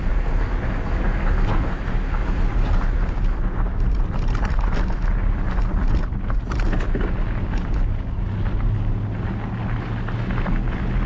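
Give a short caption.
Wind rushing over the microphone of a mountain bike's camera as the bike rolls along a gravel dirt trail, a heavy low rumble with tyre crunch.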